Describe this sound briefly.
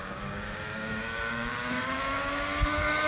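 Traxxas 4-Tec nitro RC car's small glow-fuel engine accelerating on a speed run.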